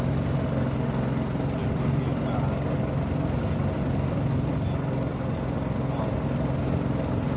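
Small boat motor running steadily, newly mounted and tested as working. The sound breaks off abruptly near the end.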